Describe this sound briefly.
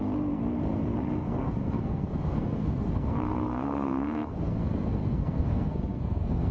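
2017 Kawasaki KX250F's single-cylinder four-stroke engine revving up and down as the bike is ridden around a dirt track, its pitch rising and falling with throttle and gear changes.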